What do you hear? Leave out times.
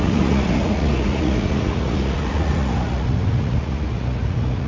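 Street traffic: engines of vehicles running and passing, their pitch rising and falling, over a steady low road rumble.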